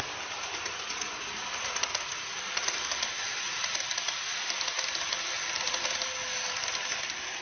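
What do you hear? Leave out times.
KATO model electric trains running on the track: a steady whirring hiss of motors and wheels with a constant patter of small clicks from the wheels over the rail joints.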